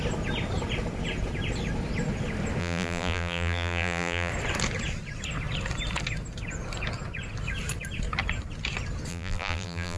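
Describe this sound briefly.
Birds chirping rapidly.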